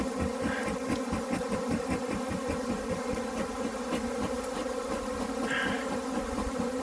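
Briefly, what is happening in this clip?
Honeybee swarm flying: a steady hum of many bees in the air as the swarm, failed to be knocked down, regathers on its high branch.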